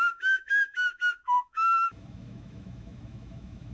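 A short whistled tune of seven quick notes, the last one held longer, ending about halfway in; then a steady low hum.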